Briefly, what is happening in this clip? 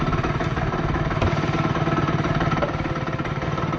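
Gas chainsaw running steadily.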